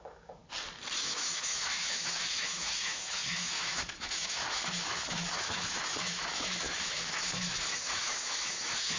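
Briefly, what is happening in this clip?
Linseed oil varnish being rubbed into a kingwood handle with a cloth in a gloved hand.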